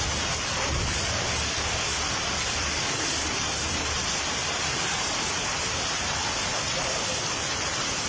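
Steady hiss of heavy rain and floodwater, recorded on a phone, with a low rumble under it for the first few seconds.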